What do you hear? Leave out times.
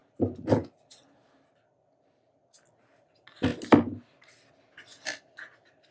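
Hands handling paper, card and twine on a journal page: rustling and light taps.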